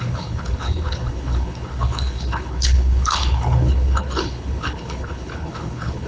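Close-up eating sounds: a person chewing and crunching mouthfuls of crispy smashed fried chicken (ayam geprek) with rice, scattered small wet clicks and crackles, loudest about two and a half seconds in.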